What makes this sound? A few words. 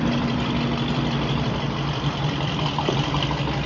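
engine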